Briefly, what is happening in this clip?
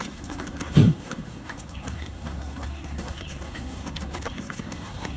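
Small plastic wheels of a toddler's balance bike rattling and clicking over patterned paving tiles, with light shoe scuffs as the child pushes along.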